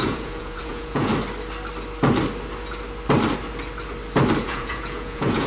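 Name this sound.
pile hammer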